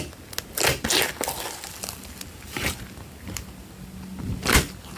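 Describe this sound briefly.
Glossy slime being kneaded and squeezed by hand, giving irregular sharp wet pops and crackles in clusters.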